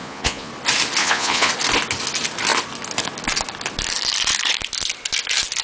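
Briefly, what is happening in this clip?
Foil trading-card pack wrapper crinkling and tearing open by hand.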